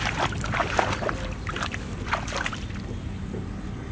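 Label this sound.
water splashing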